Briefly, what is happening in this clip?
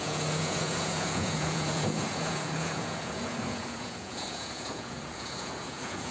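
Steady engine-like vehicle running noise.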